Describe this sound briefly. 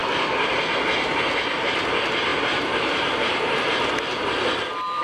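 Model freight train running past, a rapid rhythmic clatter of wheels on the track that smooths into a steady rush.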